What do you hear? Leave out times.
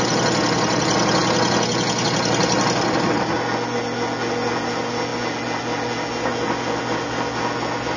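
Drill press running a hole saw into 3/16-inch steel plate: a steady motor hum with the teeth grinding into the steel.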